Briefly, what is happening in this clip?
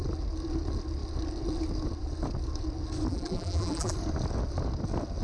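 Wind rushing over the microphone of a bicycle-mounted camera, mixed with the steady rumble and hum of the bike's tyres rolling on asphalt.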